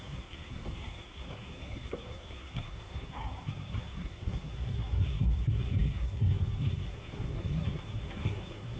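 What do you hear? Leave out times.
Thunder rumbling in long rolls over steady rain.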